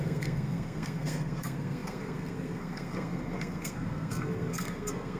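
A pig and a baby monkey sucking milk from baby-bottle teats, making irregular wet smacking clicks a few times a second.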